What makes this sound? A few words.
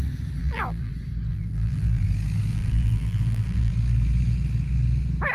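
francolin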